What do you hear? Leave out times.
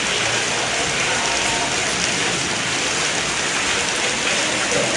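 Steady rain falling onto wet concrete and splashing into water-filled terracotta clay pots, with a few sharper single drop hits standing out.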